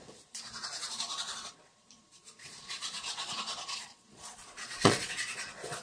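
Manual toothbrush scrubbing teeth in two short stretches of rhythmic brushing strokes, with a sharp knock about five seconds in.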